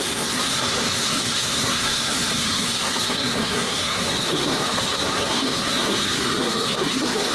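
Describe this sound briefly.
Kitchen faucet running steadily into the sink while raw chicken breasts are rinsed by hand under the stream.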